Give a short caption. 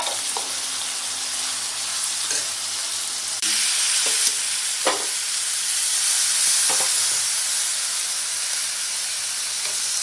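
Sliced onions and tomatoes sizzling in hot oil in a pan, with a steady frying hiss. A metal utensil stirs them, scraping and giving a few sharp taps against the pan.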